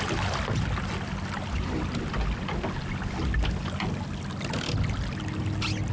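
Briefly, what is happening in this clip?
Finn dinghy sailing in light wind.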